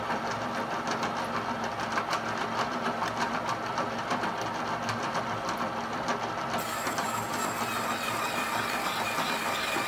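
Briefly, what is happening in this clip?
Two sharp clicks.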